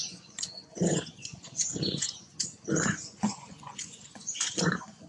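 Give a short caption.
Long-tailed macaques giving a handful of short, low grunts, with small clicks and rustles between them.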